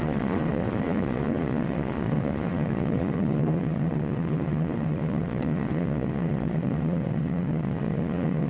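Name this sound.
train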